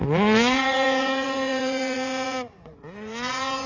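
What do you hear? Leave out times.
Ski-Doo 600 RS race snowmobile's two-stroke engine revving to full throttle again and again for wheelies.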